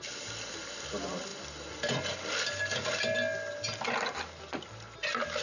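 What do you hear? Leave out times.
Liquid nitrogen sizzling as it boils off in a steel pot of lemon sorbet mix.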